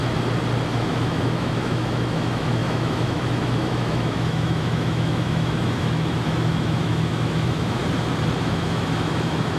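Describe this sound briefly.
Dometic Brisk II rooftop RV air conditioner running with its cover off: the compressor hums steadily under the rush of the condenser fan. It is fitted with a Supco SPP6 hard start capacitor and running on generator power.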